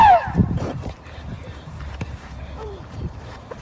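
A boy's loud cry of "Oh!" falling in pitch at the start, then quieter scuffling of feet on grass and a sharp knock near the end as the football is kicked.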